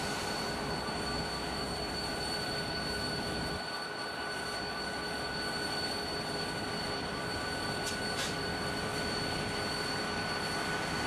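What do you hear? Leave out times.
Diesel locomotives of the EMD SD40 family, with 16-cylinder two-stroke 645 engines, running past at slow speed, with a steady high-pitched wheel squeal from the rolling train.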